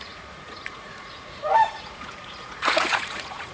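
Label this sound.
waterfowl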